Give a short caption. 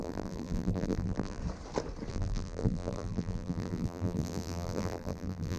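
Mountain bike rolling down a rough, rocky dirt trail: tyres crunching over loose stones and dry leaves, with irregular clatter and knocks from the bike over the bumps.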